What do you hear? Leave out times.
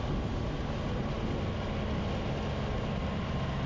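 Triumph Tiger Explorer 1200's three-cylinder engine running under way, heard from the rider's seat with wind rushing past. The engine note rises and falls with the throttle.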